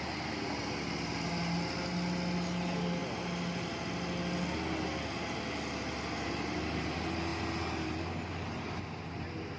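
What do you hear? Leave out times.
Hitachi hydraulic excavator's diesel engine running steadily under load as it works the soil, with a humming tone that comes and goes several times over the engine drone.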